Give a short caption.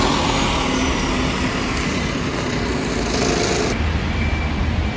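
Diesel single-deck buses manoeuvring through the bus station, their engines running with a steady low rumble.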